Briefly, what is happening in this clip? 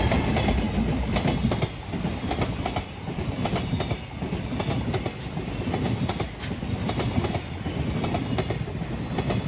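A JR freight train passing close by.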